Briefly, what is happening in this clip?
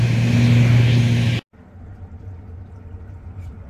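A low engine rumble.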